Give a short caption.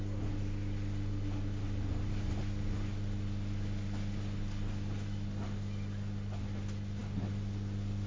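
ER25 electric multiple unit heard from inside a passenger car: a steady electric hum with several pitched tones over running noise.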